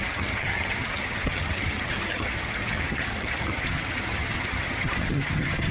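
Rain falling steadily, with sharp ticks of drops striking the camera. A low rumble builds near the end.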